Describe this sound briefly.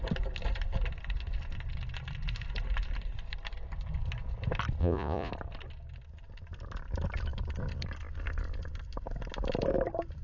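Underwater ambience of dense, steady crackling clicks over a low rumble.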